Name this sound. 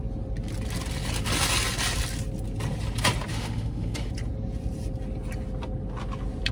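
food wrapper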